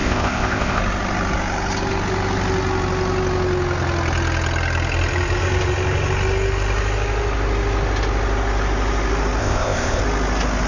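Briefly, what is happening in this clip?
Truck engine idling steadily.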